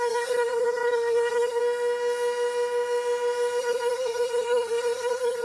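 Sentry 16V1T-B outdoor warning siren sounding its full-attack signal, holding one loud steady tone at a constant pitch.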